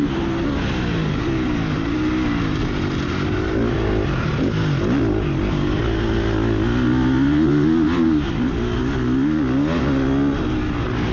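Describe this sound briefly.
GasGas MC 350F single-cylinder four-stroke motocross bike ridden hard, its revs climbing and dropping again and again with throttle and gear changes.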